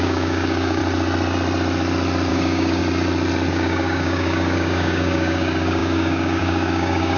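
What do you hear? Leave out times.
Heavy road-construction machine's diesel engine running steadily at an even speed.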